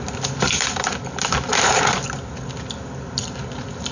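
Paper tissues rustling and crumpling in a few quick bursts, loudest about two seconds in, as they are pulled out and pressed to the mouth.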